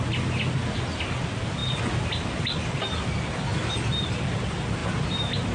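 Small birds chirping: a dozen or so short, high chirps scattered through, over a steady low hum.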